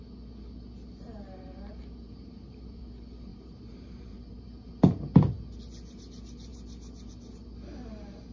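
Two sharp clicks about five seconds in, followed by hands rubbing lotion together in quick, even strokes for about two seconds. A faint hum of a voice comes twice in the otherwise quiet room.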